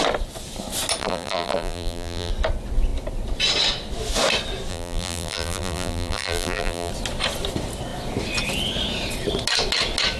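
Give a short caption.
Irregular metallic taps and clinks as a wrench is struck against a steel pin to drive it into the Proslide XT sulky's shock mount.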